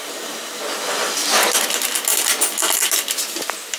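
Hex key turning a 5 mm Allen bolt into a motorcycle gearshift drum: a run of faint metallic clicks and ticks, busiest from about one and a half to three seconds in.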